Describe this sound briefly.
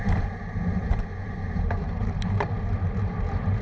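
Wind buffeting a bicycle-mounted action camera at racing speed, a steady low rumble mixed with road and tyre noise.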